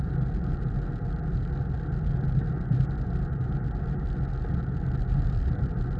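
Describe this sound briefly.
Steady wind rush and road noise on a bicycle-mounted camera's microphone while riding at speed, a constant low rumble.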